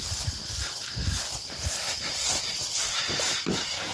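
Footsteps of a person walking across grass, soft irregular low thuds, with a sharper knock near the end as they step up through a doorway into a small room. A faint steady high hiss runs underneath.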